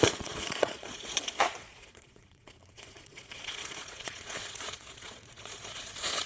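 Plastic packaging and bubble wrap crinkling and crackling in the hands, with several sharp snaps; it drops quieter for about a second partway through, then the crinkling picks up again.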